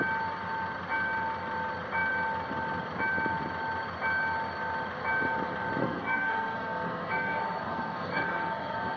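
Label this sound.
crossing bell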